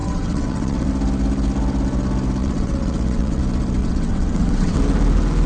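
Small propeller-plane engine running steadily, growing louder near the end.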